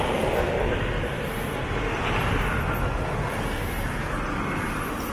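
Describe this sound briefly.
Street traffic noise.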